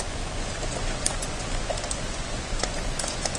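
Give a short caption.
Typing on a computer keyboard: quiet key clicks at an irregular pace.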